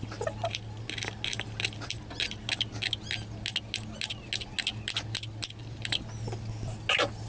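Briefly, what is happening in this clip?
Knife chopping onions and green chillies on a wooden cutting board.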